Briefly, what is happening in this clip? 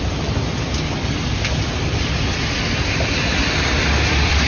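Heavy rain pouring down as a steady hiss, with scattered drop splashes.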